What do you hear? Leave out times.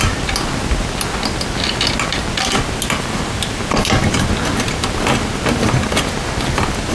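Long screws being turned in by hand with a screwdriver through the metal backing plate of a Kaba Simplex 1000 pushbutton lock: irregular light metallic clicks and ticks.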